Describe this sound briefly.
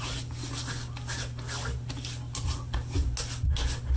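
Hands rubbing and patting an alcohol-free, witch-hazel-based aftershave splash onto freshly shaved skin of the face and neck: a run of soft rubs and light pats.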